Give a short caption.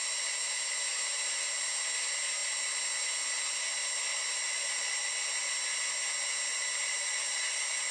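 Metal lathe running and turning down a metal shaft, the cutting tool taking a steady cut, with a steady high-pitched whine from the spindle and gears.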